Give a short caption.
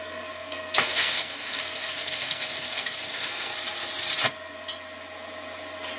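Stick welding with 3/32-inch 6013 rods on 1/8-inch steel plate, on a Forney 100ST welder at 75 amps.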